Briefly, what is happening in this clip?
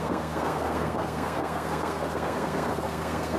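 Motorboat engine running at a steady drone while the boat cruises.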